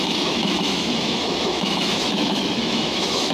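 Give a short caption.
Container wagons of a long freight train rolling through a station, with a continuous rumble and a clatter of wheels over the rail joints.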